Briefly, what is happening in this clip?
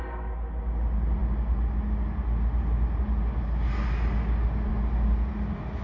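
Diesel freight locomotive.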